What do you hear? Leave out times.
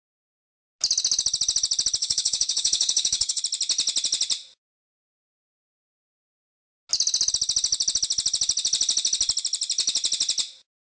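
Crested jay (cililin) calling.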